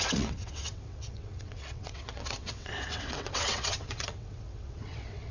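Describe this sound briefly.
A wrapped statue head being worked out of a polystyrene foam packing tray: scraping and rustling in two spells.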